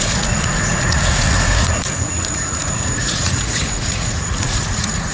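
Soft handling noises from gloved hands tying a gauze bandage knot, with a few small ticks and one sharp click about one and a half seconds in, over a steady high thin tone and a low background rumble.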